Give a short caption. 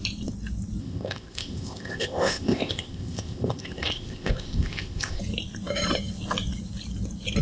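Close-miked eating of panta bhat, water-soaked rice eaten by hand: chewing and wet mouth clicks, mixed with fingers squishing the soaked rice in the bowl.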